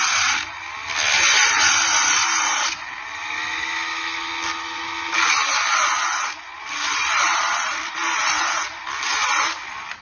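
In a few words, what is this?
rotary tool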